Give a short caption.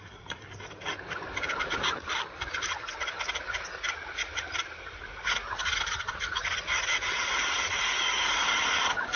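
Dapol Class 68 OO gauge model locomotive running on its track.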